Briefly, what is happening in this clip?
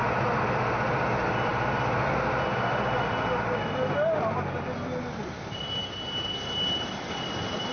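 Inside a moving Ashok Leyland Stag minibus: its diesel engine runs with a steady low drone under road and rain noise in city traffic, with voices in the background.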